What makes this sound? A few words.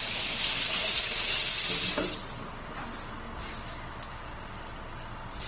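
water tap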